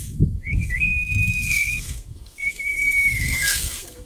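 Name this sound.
whistling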